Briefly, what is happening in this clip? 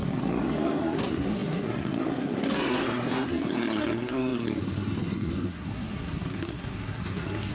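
A large group of Harley-Davidson motorcycles riding past, a steady rumble of V-twin engines.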